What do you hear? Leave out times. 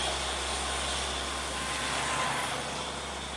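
Diesel engines and tyres of heavy trucks, a Mitsubishi Fuso dump truck and Hino box trucks, passing close by one after another.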